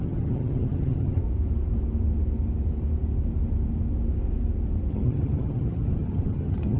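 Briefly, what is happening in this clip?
Airbus A380's jet engines at taxi power heard from inside the cabin: a steady low rumble with a hum of several steady tones.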